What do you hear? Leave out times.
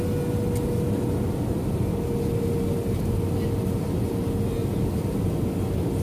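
Airbus A320-200 cabin noise on the landing approach.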